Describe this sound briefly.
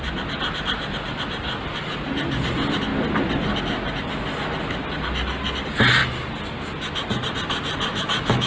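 Coloured pencil scratching faintly on paper in quick back-and-forth shading strokes, as an orange pencil fills in an area.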